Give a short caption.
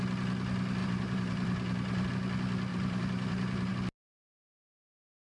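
Diesel generator engine running steadily under a constant note on diesel fuel alone.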